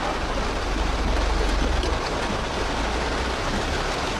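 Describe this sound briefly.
Road vehicle driving along.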